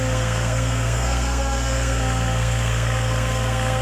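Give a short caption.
Diesel engine of a small Kato hydraulic excavator running steadily under working load as the machine digs and swings its boom, an even low hum.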